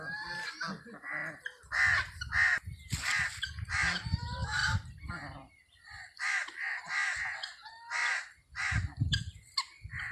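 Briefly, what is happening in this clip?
Free-range poultry flock calling.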